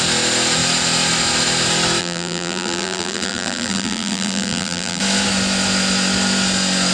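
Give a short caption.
Suzuki GS 500's air-cooled parallel-twin engine under way, heard from on board the motorcycle, its note rising and falling with the throttle and dipping sharply several times before picking up again. A steady hiss of wind and road noise runs under it.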